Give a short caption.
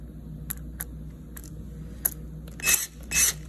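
Ratcheting driver clicking as it tightens a worm-drive hose clamp over a rubber fuel hose on a barbed AN fitting.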